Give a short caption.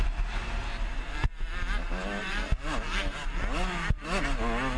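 125cc two-stroke motocross bike engine being ridden hard, revving up again and again and wavering in pitch as the throttle opens and closes through the corners and shifts, over a steady low rumble.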